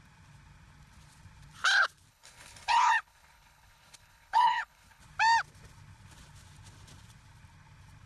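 Common ravens calling: four short, hoarse calls, each rising then falling in pitch, the first about one and a half seconds in being the loudest.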